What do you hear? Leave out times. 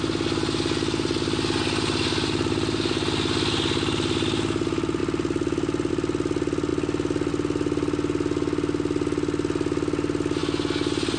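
Dongfeng single-cylinder diesel engine running steadily, driving a circular saw.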